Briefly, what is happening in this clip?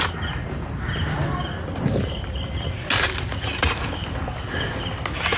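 About ten short, sharp knocks and clicks at irregular intervals, some in quick pairs, over a quiet outdoor background with a faint high tone that comes and goes.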